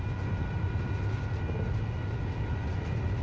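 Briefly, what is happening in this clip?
Train running, heard from the driver's cab.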